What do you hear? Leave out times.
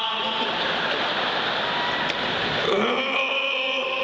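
A large arena audience laughing and applauding, a steady wash of crowd noise.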